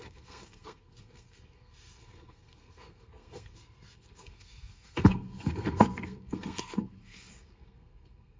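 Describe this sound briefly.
A car wheel is lifted and slid onto the hub studs, scuffing.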